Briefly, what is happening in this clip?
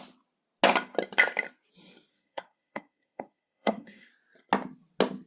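Sharp knocks and cracks in irregular clusters of two or three.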